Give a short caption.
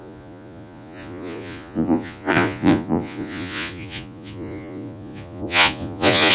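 A hand tool rasping into an old brick to cut it down for miniature bricks: a few short scraping strokes.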